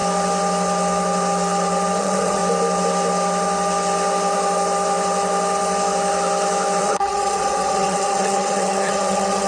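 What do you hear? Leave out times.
Small metal lathe running with a steady whine from its motor and gear drive, the chuck spinning a metal workpiece.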